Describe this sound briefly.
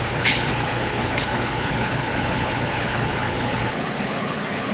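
Narrow belt file sander grinding welds on a steel motorcycle gas tank in short runs, with scattered sharp taps.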